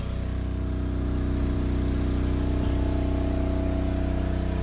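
Small petrol engine driving a water pump, running steadily at a constant speed while it pumps water out to drain a fishing pit.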